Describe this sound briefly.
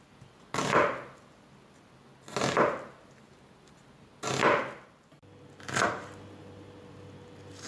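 A kitchen knife chopping a peeled onion on a plastic cutting board: sharp knocks at irregular intervals, some in quick pairs.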